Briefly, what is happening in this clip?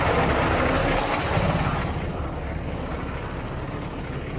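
The truck's Caterpillar diesel engine running steadily, heard close up at the engine bay.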